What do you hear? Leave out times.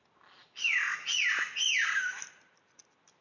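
Superb lyrebird singing: a short high note and a few sharp clicks.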